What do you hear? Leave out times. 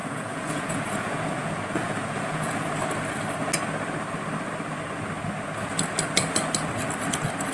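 A steady low background noise, with a few light clicks of a metal fork against a glass bowl and a ceramic plate while food is mixed.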